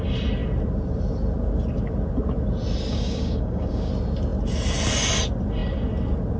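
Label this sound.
breathing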